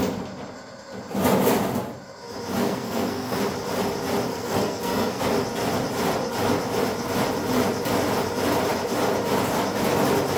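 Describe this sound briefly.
RIDGID K-50 sectional drain cleaning machine running, its spinning cable rattling as it is worked through a clogged drain line.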